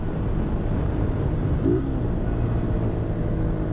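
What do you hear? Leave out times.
Honda 160 single-cylinder motorcycle engine pulling through the gears: the pitch climbs as it accelerates.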